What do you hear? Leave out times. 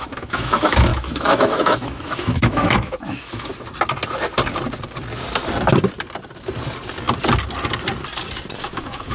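Irregular clicks, knocks and rustling from a car-stereo wiring harness, its plastic plugs and the dashboard trim being handled by hand.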